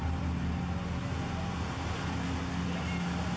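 Marine diesel engines running with a steady low drone as a canal tugboat works close alongside, its propellers churning the water.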